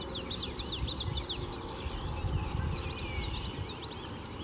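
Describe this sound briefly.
Male common yellowthroat singing its quick, high phrases in short bouts.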